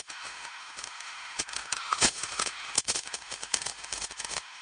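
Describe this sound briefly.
Crackling and crinkling of vinyl wrap film and its paper backing being handled and pulled against a truck door, with irregular sharp clicks and a few faint short squeaks.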